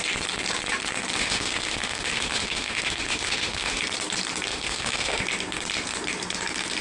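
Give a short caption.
Mustard seeds, cumin, fenugreek, peppercorns and dried red chillies sizzling and crackling in hot oil and ghee in a nonstick kadai: the tempering for sambar.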